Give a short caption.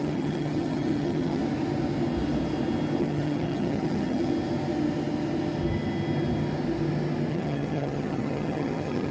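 Omni 1325 CNC router spindle and bit milling 10 mm forex PVC foam board.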